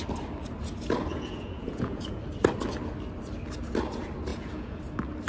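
Tennis rally on an indoor hard court: sharp racquet-on-ball hits about every one and a half seconds, alternating loud and softer, with the loudest three about three seconds apart. Lighter knocks fall between the hits.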